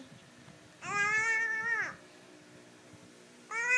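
Baby squealing: one high-pitched held squeal of about a second, then a second squeal near the end that rises and falls in pitch.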